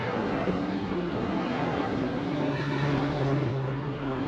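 Cars passing close by on a city street: a steady rush of tyres and engines, with a low engine hum joining about halfway through.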